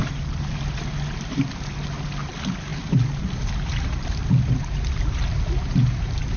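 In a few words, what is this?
water lapping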